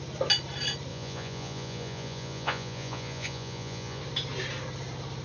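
Eggs being cracked on the rim of a glass bowl: a few sharp taps, the first about half a second in with a brief glassy ring. A steady low engine hum runs underneath.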